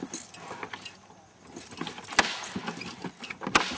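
Metal tie-out chain rattling and clinking as a harnessed dog tugs against it on a bite sleeve. Two sharp knocks stand out, one a little past halfway and one near the end.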